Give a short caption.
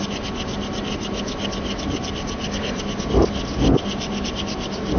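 Pencil scratching across a sheet of paper in quick, even strokes as letters are drawn.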